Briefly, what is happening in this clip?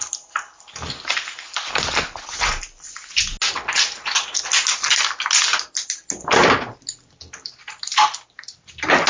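Two kittens eating from raised ceramic food bowls: irregular wet smacking, lapping and chewing noises.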